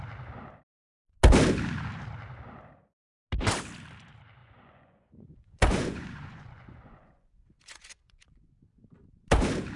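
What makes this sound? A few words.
shotgun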